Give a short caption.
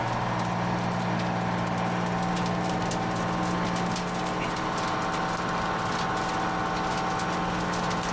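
A steady engine drone, even and unchanging, mixed with the crackling and popping of a large wood fire of burning pallets and OSB sheeting.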